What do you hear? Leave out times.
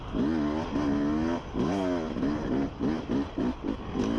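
Enduro motorcycle engine under hard throttle on a slippery hill climb, its revs rising and falling rapidly over and over as the rider works the throttle for grip.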